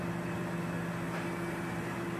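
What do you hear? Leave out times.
Steady hum of industrial machinery.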